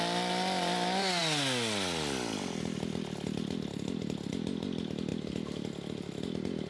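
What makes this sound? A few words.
chainsaw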